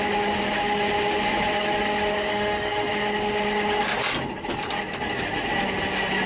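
Old narrow-gauge electric railcar running, heard from the driver's cab: a steady hum of motor and gears with several held tones over wheel and track noise. About four seconds in, a short rush of noise, then the hum drops away for about a second with a few clicks before it returns.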